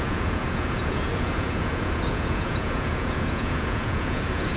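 Steady low background rumble of outdoor railway-station ambience, with a few faint, short, high bird chirps.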